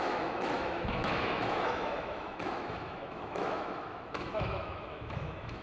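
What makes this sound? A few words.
squash ball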